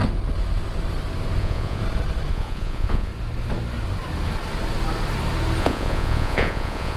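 Steady low rumble of vehicle engines idling, mixed with wind buffeting the microphone, with a few sharp knocks and clicks scattered through it.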